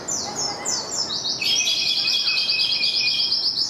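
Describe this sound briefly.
Caged songbird singing a dense, high-pitched stream of quick chirps.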